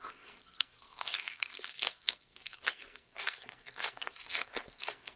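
Close-up crunching and chewing of a bite of crispy battered fried pork (guobaorou) wrapped with fresh coriander, in many short, irregular crunches.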